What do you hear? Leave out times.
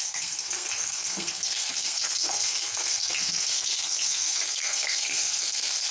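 Halved raw potatoes sizzling as they are slid into hot oil in a wok, a steady hiss with small crackles that grows louder as more pieces go in.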